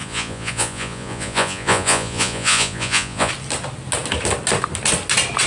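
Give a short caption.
Toy poodle crunching dry kibble.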